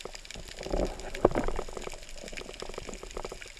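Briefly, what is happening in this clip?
Muffled underwater sound from a camera housing on a speargun: low water rumble with scattered knocks and clicks.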